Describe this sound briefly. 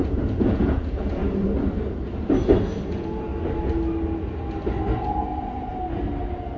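Keikyu 1000 series electric train heard from inside the car: a steady rumble of wheels on rail, broken by several sharp clacks over rail joints.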